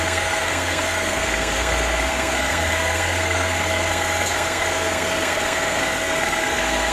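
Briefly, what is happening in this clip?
Homemade band sawmill running steadily: a continuous mechanical hum with a few steady whining tones from the motor and blade.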